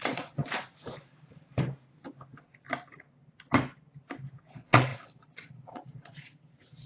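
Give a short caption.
A sealed Upper Deck Premier hockey card box being torn open by hand.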